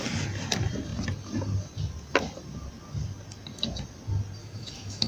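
Scattered light clicks and taps of plastic as a white USB phone charger cable and its connectors are handled, the sharpest about two seconds in, over a faint low hum.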